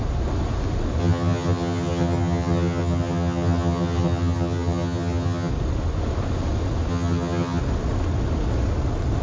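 Steady low rumble of wind rushing over an externally mounted microphone, mixed with the 1948 Ercoupe 415-E's Continental O-200 engine, as the small plane flares low over the runway to land.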